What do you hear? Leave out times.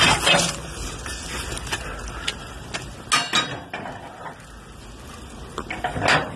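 Metal poker scraping and knocking against burning logs and the stove's iron grate.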